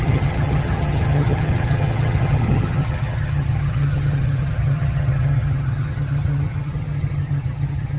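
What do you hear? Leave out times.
2017 Shelby GT350R's 5.2-litre flat-plane-crank V8 idling steadily.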